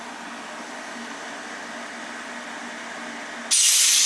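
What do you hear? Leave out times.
JTS Comp100 portable airgun compressor running steadily with a low hum.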